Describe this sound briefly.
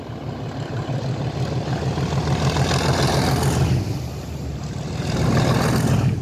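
Class 37 diesel locomotives with English Electric V12 engines hauling a railhead treatment train.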